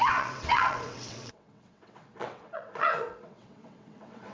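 Yellow Labrador retriever puppy yipping and barking. There are two loud, high yips about half a second apart near the start, then a few quieter ones around the middle.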